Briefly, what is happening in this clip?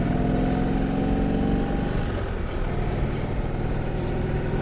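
Indian Chief Vintage motorcycle's V-twin engine ticking over at a standstill.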